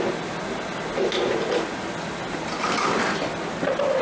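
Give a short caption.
Handling noise from a handheld camera: scattered soft rustles and light clicks and knocks.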